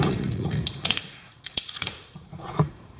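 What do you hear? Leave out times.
Irregular clicks, taps and short scrapes of hands and a hand tool working an electric floor-heating cable into a plastic studded uncoupling membrane at the base of a wall.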